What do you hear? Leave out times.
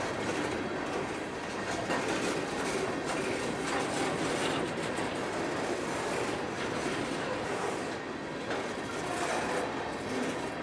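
Aluminum coal gondola cars of a freight train rolling past close by.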